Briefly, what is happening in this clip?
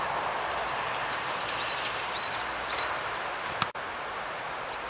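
Woodland ambience: small birds giving many short, high-pitched chirps over a steady rushing background.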